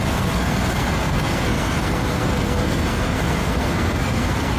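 Steady city street traffic, a continuous wash of car and motorcycle engines and tyre noise from the road below.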